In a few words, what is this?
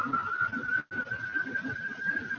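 whistle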